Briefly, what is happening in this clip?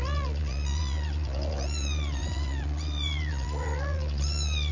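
Tabby kittens mewing over and over, many short high-pitched mews throughout, over a steady low engine hum.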